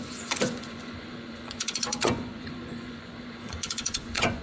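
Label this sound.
ratchet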